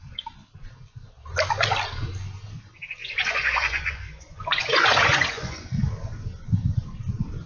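River water sloshing and splashing around a person's legs as she wades through shallow water, with two louder splashy surges, one about one and a half seconds in and one about five seconds in.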